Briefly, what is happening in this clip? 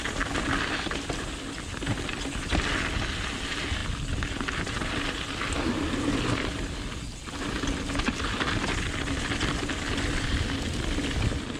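Mountain bike descending a rocky gravel trail: a continuous rush of tyres rolling over loose stones, with frequent knocks and rattles as the bike hits rocks and bumps.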